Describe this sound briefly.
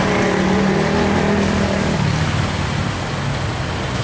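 Dense road traffic of cars and motorcycles heard from right among it: a steady mix of engine drone and road noise.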